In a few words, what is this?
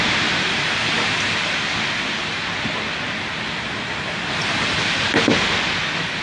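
hiss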